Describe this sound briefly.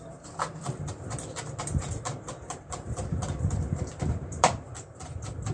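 Kitchen knife chopping fresh green stalks on a plastic cutting board: sharp, irregular knocks of the blade striking the board, often in quick runs.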